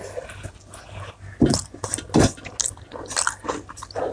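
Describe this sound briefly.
Close-miked chewing and mouth smacking of a person eating rice and curry by hand: irregular short, wet clicks and smacks, fairly quiet.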